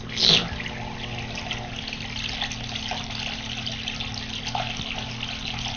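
Small electric submersible pond pump running under water, churning and bubbling the water with a steady rushing hiss, after a short splash about half a second in. The pump is working again, its once locked-up motor freed with lubrication.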